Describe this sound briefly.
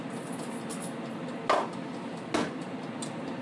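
Della air fryer's fan running with a steady hum while it cooks.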